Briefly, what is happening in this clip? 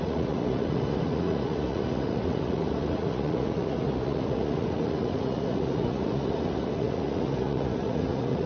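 Steady drone of an airliner in flight heard from inside the cabin: engine and rushing-air noise with a constant low hum.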